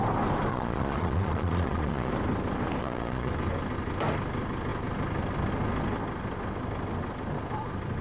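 Vehicle engine idling steadily as a low, even hum. A light knock comes about three and a half seconds in and a few more near the end.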